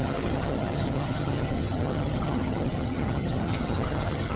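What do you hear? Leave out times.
Pershing 8X motor yacht passing close under power: a steady low engine rumble mixed with the rushing of its wake through the water.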